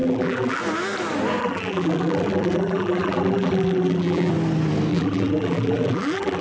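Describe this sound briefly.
A stream of motorcycles riding past one after another at low speed, their engines running.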